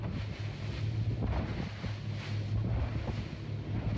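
Wind buffeting the microphone and water rushing and slapping against the hull of a 26 ft center-console motorboat under way in a swell, over the boat's steady low engine hum.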